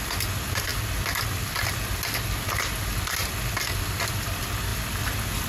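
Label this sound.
pepper mill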